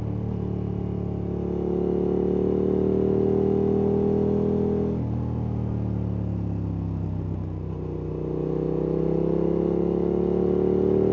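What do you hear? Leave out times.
KTM 1290 Super Adventure S's V-twin engine through a Wings aftermarket exhaust, accelerating up through the gears.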